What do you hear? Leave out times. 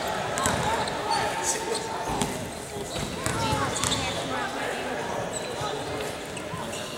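A basketball bounces on a hardwood gym floor as a player dribbles at the free-throw line, and voices echo in the hall.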